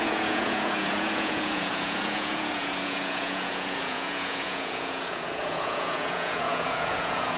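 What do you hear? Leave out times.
Pulling tractor's engine running flat out as it drags a weight-transfer sled, loud and steady with a held engine note.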